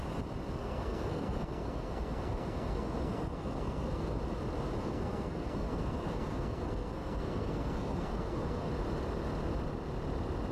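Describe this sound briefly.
Yamaha 250 dual-sport motorcycle at highway speed: a steady rush of wind over the microphone, with the single-cylinder engine running steadily underneath.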